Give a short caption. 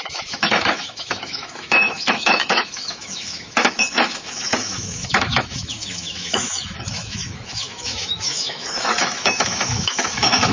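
Irregular clinks and knocks of small tea glasses being handled on a tray, over a steady hiss.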